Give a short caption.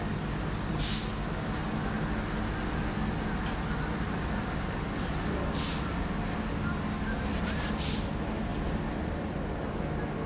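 Steady low hum of trains standing at a railway platform.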